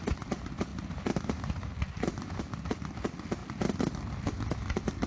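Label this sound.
fireworks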